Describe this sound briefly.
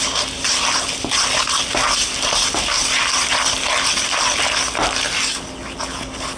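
Wooden spoon stirring and scraping a thick, sticky mix of brown sugar, peanut butter and egg around a mixing bowl.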